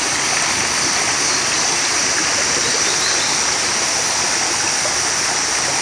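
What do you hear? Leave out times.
Shallow rocky forest stream running steadily over stones. A steady high-pitched drone runs through it.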